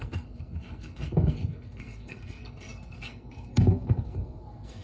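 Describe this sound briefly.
Kitchen handling noises: a few rustles, scrapes and knocks of containers and utensils being moved about.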